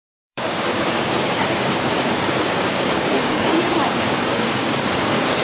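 Waterfall pouring into a pool: a steady, loud rush of falling water that starts abruptly just under half a second in.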